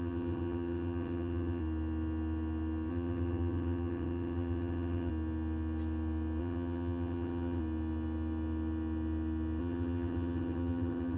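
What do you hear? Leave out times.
Boeing 737-800's CFM56-7B turbofan engines running steadily in the climb, heard inside the cabin beside the wing: a deep rumble under several constant whining tones.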